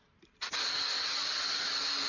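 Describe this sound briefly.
A pressure washer runs with a foam cannon spraying snow foam: a steady hiss with a high whine.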